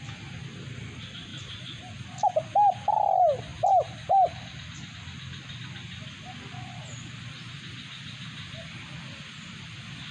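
Decoy dove cooing: a quick run of about five short, arched coos, one of them drawn out, about two seconds in, over about two seconds.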